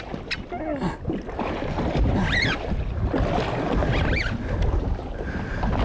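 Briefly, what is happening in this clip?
Wind buffeting the microphone over water lapping and slapping against a small boat's hull.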